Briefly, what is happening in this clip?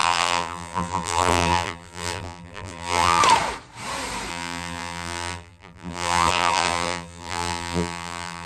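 Irregular rustling, bumps and scrapes of things being handled close to the microphone, with several louder knocks spread through.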